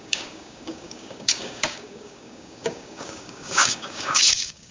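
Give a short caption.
A scattered run of sharp clicks and knocks.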